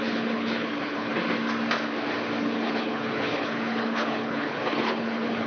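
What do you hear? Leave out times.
Former Keio 3000-series electric train running at steady speed, heard from inside the car: a steady humming tone from the drive over rumbling wheel and rail noise, with a few sharp clicks.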